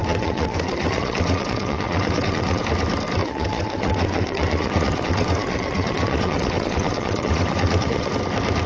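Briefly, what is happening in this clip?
Computerized embroidery machine stitching. After a few clicks.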